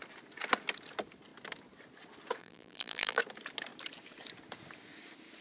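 Irregular sharp knocks and clatters from a small boat moving among bamboo fish-pen stakes, bunched about a second in and again around three seconds in, over a faint steady hiss.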